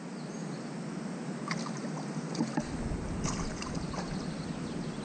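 Gentle water movement around a small craft on a lake, with two sharp clicks in quick succession about two and a half seconds in from fishing tackle being handled.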